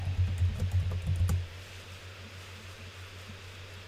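Typing on a computer keyboard: a quick run of key presses for about a second and a half, then they stop and only a faint low steady hum remains.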